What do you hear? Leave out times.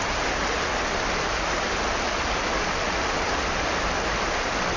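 Steady rush of stream water flowing over a shallow riffle.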